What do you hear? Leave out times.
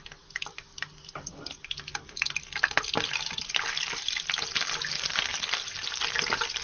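Whole spices crackling and sizzling in hot oil in a wok, stirred with a wooden spatula.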